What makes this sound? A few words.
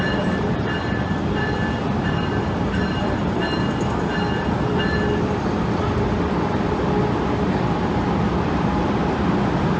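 train bell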